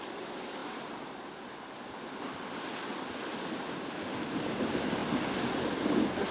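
Water surging and splashing around the wheels and front of a Land Rover Freelander 2 as it fords a shallow stream, a steady rushing that grows louder as the vehicle comes closer.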